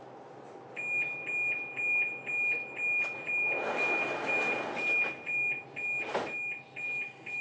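Door-closing warning beeps of a Budapest M4 metro train: a rapid series of high, evenly spaced beeps over a steady hum. A rush of noise about three and a half seconds in and a sharp knock near the end come from the doors sliding shut.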